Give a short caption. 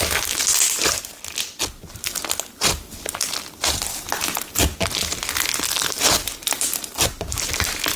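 Foam-bead slime (floam) in a clear glue base being kneaded, pressed and stretched by hand: a steady run of small, irregular crackles and sticky pops as the beads and trapped air shift.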